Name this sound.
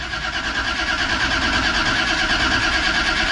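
engine starter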